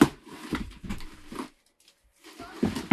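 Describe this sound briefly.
Plastic air-pillow packing crinkling and rustling as it is handled and pulled out of a cardboard box, with sharp knocks of the cardboard flaps. The handling comes in irregular bursts.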